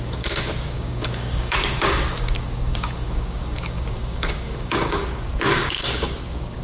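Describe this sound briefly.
Scattered metallic clicks and taps of a hand ratchet and wrench on the front brake caliper mounting bolts as they are run down finger tight.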